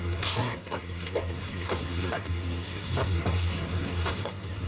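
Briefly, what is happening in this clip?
Egg fried rice being stir-fried in a nonstick pan: a metal spatula scraping and tapping against the pan over a light sizzle. A steady low hum runs underneath.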